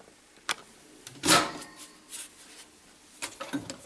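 Microwave oven door pulled open by its handle: a light click, then a louder clunk about one and a half seconds in as the latch lets go and the door swings open, followed by a few faint knocks near the end.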